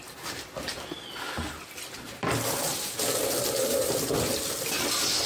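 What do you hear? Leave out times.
Pumpkin pieces being washed by hand in a plastic basin of water: water sloshing and splashing.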